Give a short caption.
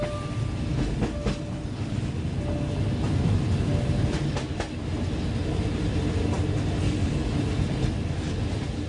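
Bogies of a double-decker passenger coach rolling at speed over jointed track: a steady rumble of wheels on rail, broken by irregular sharp clicks as the wheels cross rail joints.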